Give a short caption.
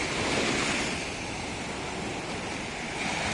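Surf breaking on a sandy shore.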